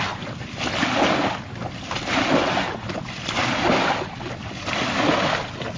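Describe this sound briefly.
Muddy ditch water being bailed by hand with a plastic bucket.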